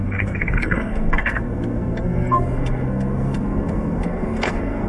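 Car engine and road noise heard inside the cabin while driving, a steady low hum with a few light clicks and rattles.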